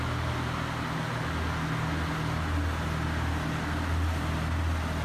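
2005 Lamborghini Gallardo's 5.0-litre V10 idling steadily, a low even hum with no revving.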